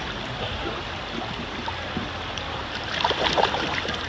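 Shallow creek water running over gravel, with a brief flurry of splashing about three seconds in as a chum salmon thrashes at the surface.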